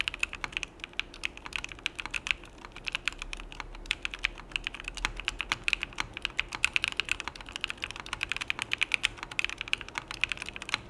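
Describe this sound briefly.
Continuous fast typing on a Frog by Geonworks mechanical keyboard fitted with Epsilon linear switches (nylon housings, P3 stem) in an aluminium plate, with no foam or dampening and CRP R4 keycaps: a dense run of keystrokes and bottom-outs.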